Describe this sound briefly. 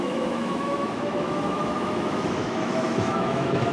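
Tobu 20070-series electric commuter train pulling away from a station: its traction motors whine in several tones that rise steadily in pitch as it accelerates, over the rumble of wheels on the rails, growing louder as the cars pass.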